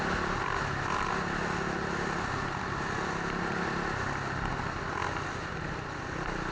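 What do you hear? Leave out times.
Dirt bike engines running and revving, their pitch rising and falling.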